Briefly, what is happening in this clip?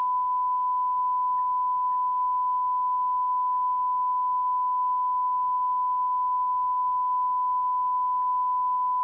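A steady 1 kHz sine tone, edited over the sound track and held unbroken at one level.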